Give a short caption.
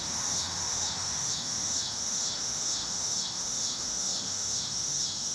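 Neotibicen winnemanna cicada calling.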